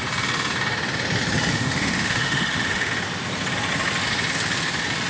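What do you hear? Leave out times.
Road traffic: motor vehicle engines running steadily, with a knocking, clattering engine note in the mix.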